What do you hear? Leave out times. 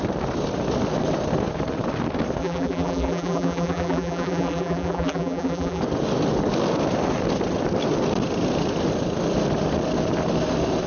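Racing kart engine running hard at racing speed, heard through the kart's onboard camera with wind buffeting the microphone.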